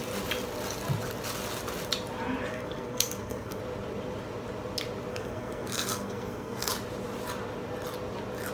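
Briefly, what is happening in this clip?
Close chewing and crunching of food with small clicks and crackles from handling it by hand, over a faint steady hum.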